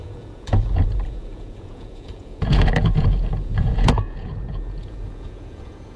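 Heavy knocks and deep rumbling from the netted side wall of an indoor soccer cage as players shove up against it beside the camera: one sharp knock just under half a second in, then a longer spell of loud knocks and rumble from about two and a half to three and a half seconds in.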